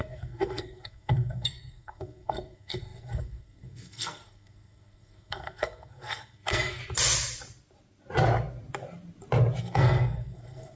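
Irregular clicks, taps and short scrapes of small tools and parts being handled on a workbench, with a few louder scrapes around the middle, over a faint steady hum.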